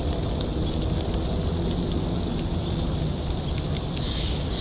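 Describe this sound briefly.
Steady low wind rumble on the nest-cam microphone.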